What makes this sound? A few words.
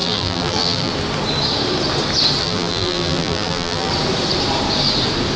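chirping animal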